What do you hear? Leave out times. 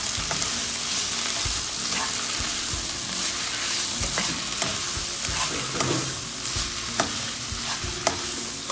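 Sliced onions and chopped tomato sizzling in coconut oil in a non-stick kadai.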